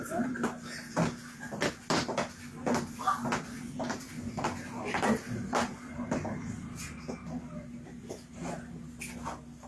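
High-heeled shoes clicking on a hard wood-look floor as a woman walks, roughly two steps a second, the sharpest click about one and a half seconds in.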